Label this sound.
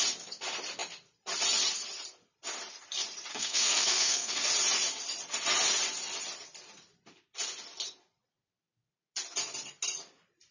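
LEGO bricks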